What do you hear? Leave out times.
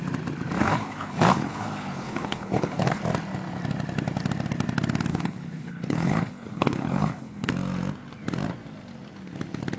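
Trials motorcycle engine running at low revs while the bike is balanced and turned.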